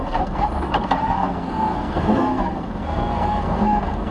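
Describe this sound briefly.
Off-road rally car running hard on a rough stage: the engine's revs rise and fall over a continuous rumble, with scattered knocks and rattles.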